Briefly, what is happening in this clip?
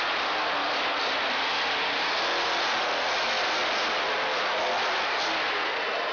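Monster truck engines running loud and steady across the arena, with crowd voices mixed in.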